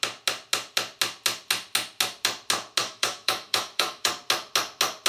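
Hammer tapping steadily and quickly, about four blows a second, at the joint where the rocking chair's wooden arm post meets the seat, knocking a temporary piece in to hold the arm in place.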